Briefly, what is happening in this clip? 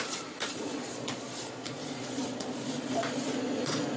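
Hands working soft, sticky pumpkin bread dough on a tiled worktop.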